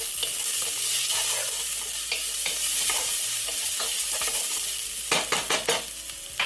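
Chopped garlic and white onion sizzling in hot oil in a non-stick pot, stirred with a wooden spoon; the sizzle dies down toward the end. A quick run of sharp taps comes about five seconds in, then one more.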